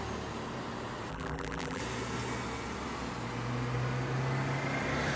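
Street traffic: motor vehicles passing and running through an intersection, with a low, steady engine hum that grows louder over the second half.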